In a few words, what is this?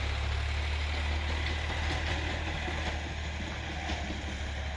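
engine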